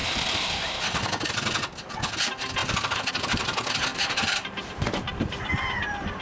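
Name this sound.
angle grinder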